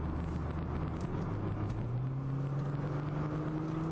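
Nissan GT-R's twin-turbo V6 heard from inside the cabin, pulling under throttle. Its note steps up in pitch about a second in and again about two seconds in, then climbs slowly, over a steady rumble of road and tyre noise.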